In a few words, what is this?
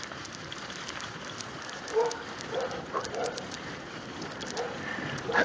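bicycle tyres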